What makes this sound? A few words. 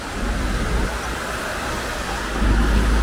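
traffic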